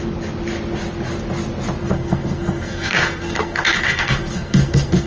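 Card stock being handled and rubbed by hand on a cutting mat: faint rubbing at first, then a louder paper rustle about two and a half seconds in, then a run of quick rubbing strokes.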